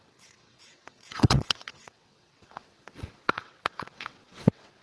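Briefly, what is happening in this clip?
Fingers flicking along the teeth of a plastic comb.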